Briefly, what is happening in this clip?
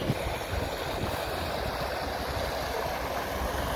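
Tractor engine running steadily as heard from inside the cab while driving, with a low rumble and the hiss of tyres on a wet track.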